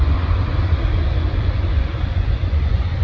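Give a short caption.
Jet airliner taking off.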